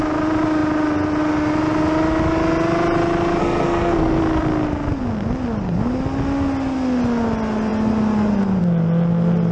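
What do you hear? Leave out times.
Onboard sound of a Suzuki sportbike's engine at race pace, over a steady rush of wind.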